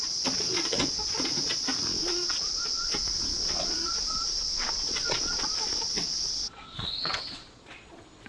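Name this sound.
insects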